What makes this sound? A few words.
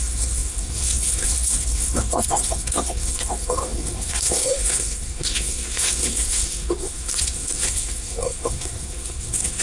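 chicken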